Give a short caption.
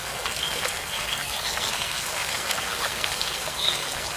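Stream water rushing and splashing over rocks in a steady flow, with birds chirping here and there.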